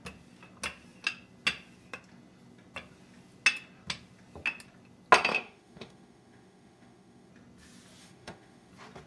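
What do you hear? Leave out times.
Wooden rolling pin rolling out pie-crust dough on a wooden pastry board.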